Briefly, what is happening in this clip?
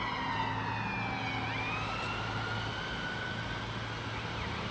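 UK police car sirens.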